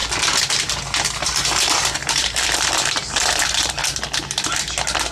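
Plastic bag of shredded Parmesan cheese crinkling as it is squeezed and handled, a dense run of crackles.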